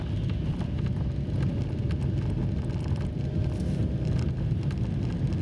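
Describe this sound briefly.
Car driving, heard from inside the cabin: a steady low rumble of engine and road noise.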